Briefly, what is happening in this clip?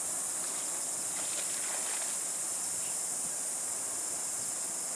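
A dog swimming in floodwater with light splashing, over steady wind and water noise and a constant high hiss.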